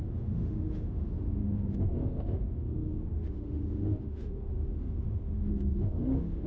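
Stage 2+ tuned Mercedes-AMG E63 S's twin-turbo V8 with aftermarket exhaust, heard from inside the cabin while driving: a steady low engine drone whose pitch wanders up and down.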